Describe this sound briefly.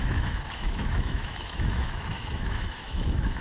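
Mountain bike riding fast down a dirt singletrack: tyres rolling over dirt and rocks, with the bike rattling over bumps throughout.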